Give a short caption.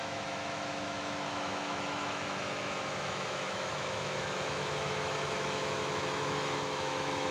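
Diesel engine of a Mercedes-Benz 'Bagong' tow truck labouring up a steep climb while towing a broken-down truck, a steady drone at constant revs.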